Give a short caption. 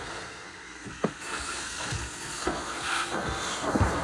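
Vacuum cleaner running, its hose and wand nozzle sucking over trunk carpet with a steady hiss.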